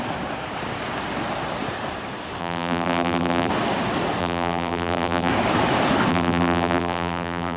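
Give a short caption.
Small surf breaking and washing up a sandy beach, mixed with wind on the microphone.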